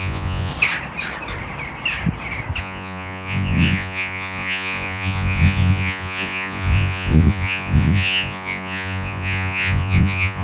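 A flock of birds calling from the sky, many short calls overlapping throughout, with irregular low thumps on the microphone.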